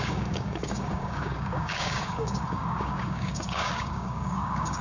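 Muddy water splashing in a shallow rice-paddy pool as it is bailed with a plastic pot: three separate splashes, near the start, about two seconds in and near four seconds, with wet squelching between.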